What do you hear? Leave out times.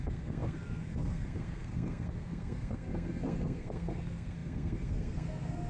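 Strong wind buffeting the microphone in a rough, fluctuating low rumble, with a steady low hum underneath.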